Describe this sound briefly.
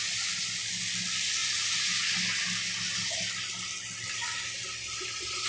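Masala frying in a hot aluminium kadhai on a gas stove, sizzling steadily, while milk is poured into the pan from a packet.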